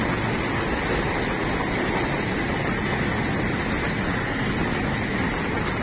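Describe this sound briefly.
Steady running noise of a train on the move, a constant rumble mixed with wind rushing past the microphone held out beside the carriage, unchanging throughout.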